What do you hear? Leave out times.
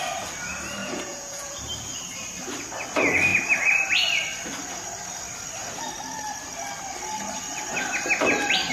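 Songbirds chirping and trilling in short, repeated phrases, with a rooster crowing now and then.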